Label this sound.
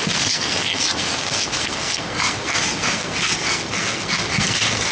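scratching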